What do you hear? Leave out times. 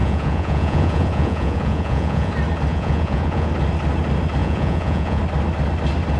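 Engine of a long boat running steadily under way, a constant low drone.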